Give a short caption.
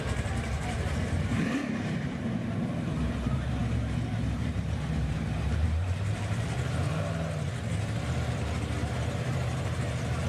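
Car engine revving repeatedly, its pitch climbing and dropping several times.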